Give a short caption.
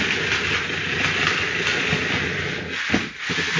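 Small electric motor and gearbox of a kit-built toy car whirring as it drives across a wooden floor, an even high hiss.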